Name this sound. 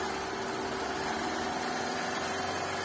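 car engine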